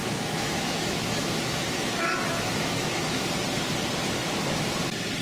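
Steady background noise of a model train exhibit hall, with one short horn toot about two seconds in.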